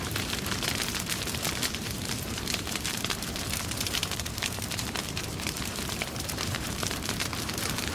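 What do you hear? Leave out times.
Wood fire burning: dense, irregular crackles and snaps over a steady hiss of flame.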